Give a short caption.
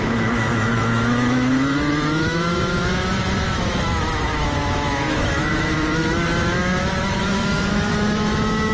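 Rotax Max Evo 125cc two-stroke kart engine at race pace.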